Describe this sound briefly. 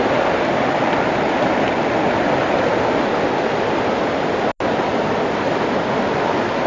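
Steady rushing of a flowing creek.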